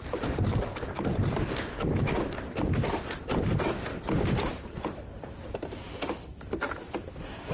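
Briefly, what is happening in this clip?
Yamaha JOG Aprio Type II's small two-stroke engine being cranked over and over, sputtering in uneven bursts without catching.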